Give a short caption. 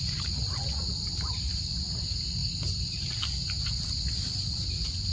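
Steady high-pitched drone of insects, over a low rumble, with scattered faint clicks and a few brief faint squeaks.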